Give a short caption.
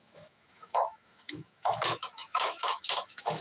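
Irregular light clicks and taps of hard plastic as a part is worked loose at the hinge of a Super Asia washing machine's lid.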